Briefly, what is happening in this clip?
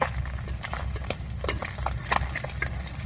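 Fish frying in hot oil in a wok, with a steady sizzle and scattered crackling pops over a low rumble.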